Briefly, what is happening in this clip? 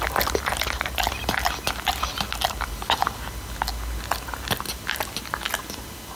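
Sleeping Labrador retriever chewing and smacking its mouth in its sleep.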